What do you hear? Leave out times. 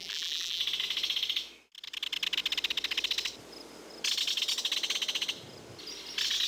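Kingfisher giving its harsh, rattling call: rapid trains of sharp clicks that swell into three louder stretches.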